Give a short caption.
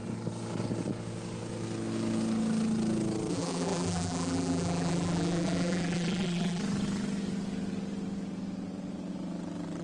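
Light propeller aircraft making two low passes.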